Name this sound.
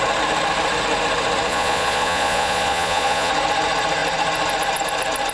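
drill press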